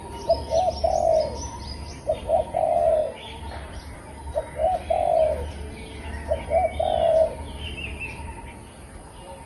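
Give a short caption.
Spotted dove cooing.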